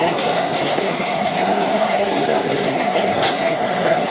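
BTS Skytrain running on the elevated track, heard from inside the carriage: a steady rumble with a motor whine that sinks slowly in pitch, and a few faint clicks.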